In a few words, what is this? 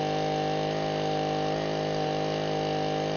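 brush cutter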